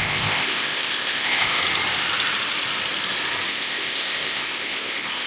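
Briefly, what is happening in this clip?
CNC vertical machining centre milling a metal block: steady spindle and cutting noise with a hiss, over the running of other machines.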